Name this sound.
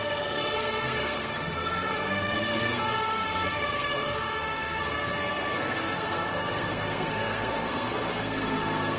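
siren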